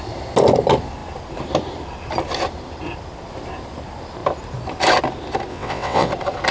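Hand tools clinking and rattling in a steel toolbox tray as they are picked up and set down: a sharp clank just under half a second in, scattered knocks, and a quick run of small clicks near the end.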